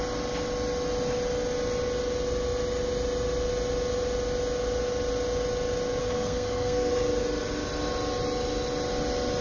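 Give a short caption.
Excavator-mounted hydraulic rock drill rig running with a steady mechanical drone whose pitch shifts slightly now and then.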